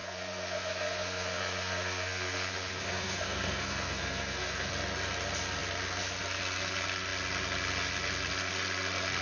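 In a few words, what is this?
pulsejet engine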